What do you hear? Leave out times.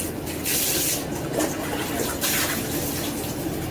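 Tap water running and splashing in bursts as hands and feet are washed under it.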